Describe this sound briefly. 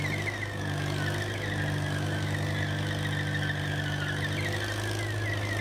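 Old farm tractor engine running steadily under load while dragging a sled of concrete blocks, with a wavering, chattering high squeal from the pull across the concrete pad.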